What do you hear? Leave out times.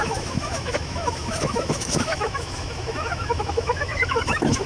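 Many short, high, squeaky animal calls scattered throughout.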